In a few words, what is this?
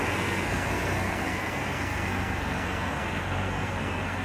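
traffic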